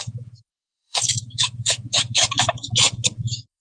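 A page of paper being torn by hand: a run of quick crackling rips starting about a second in and lasting about two and a half seconds.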